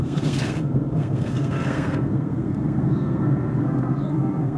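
Metal baking tray sliding out across a grill's steel grate: two short scraping sounds in the first two seconds, over a steady low rumble.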